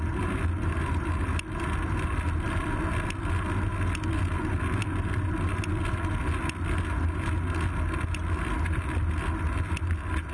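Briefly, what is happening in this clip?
Bicycle rolling along a paved road, heard through a seat-post-mounted GoPro: a loud, steady rumble of wind and road vibration with a deep low drone.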